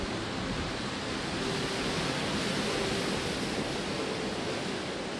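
Storm surf breaking over a rocky shore: a steady hiss and rush of waves and foaming wash.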